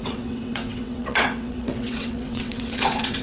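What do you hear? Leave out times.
Light clicks, clacks and rustles as small plastic camera accessories, bagged parts and a paper booklet are handled and set down on a wooden table.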